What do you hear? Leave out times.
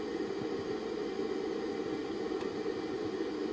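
Steady whirring hiss of a running machine.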